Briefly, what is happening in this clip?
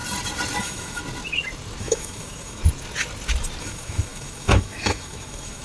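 Perforated aluminium steamer tray knocking and clinking as it is handled and dough is set on it: a few short sharp metallic knocks.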